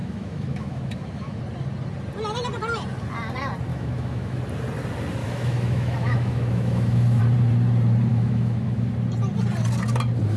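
An engine running steadily with a low hum, growing louder about halfway through.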